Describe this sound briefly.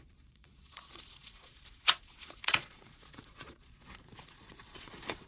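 Packaging being handled: a cardboard box being opened and a thin white protective wrap rustling and crinkling as it is pulled off the unit.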